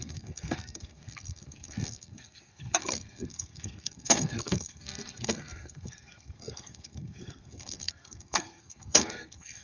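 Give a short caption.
Loose metal parts on a bike rattling and clinking irregularly, with low thumps and rumble, as the bike jolts over rough ground.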